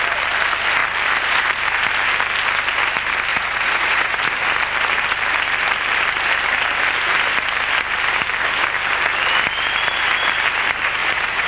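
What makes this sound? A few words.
audience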